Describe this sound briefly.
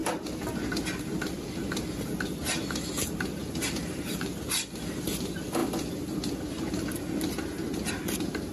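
Milking-parlour machinery running steadily.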